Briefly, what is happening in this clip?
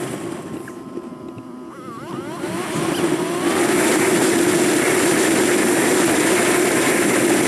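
Motorcycle under way: a steady rush of wind and road noise over the engine's drone.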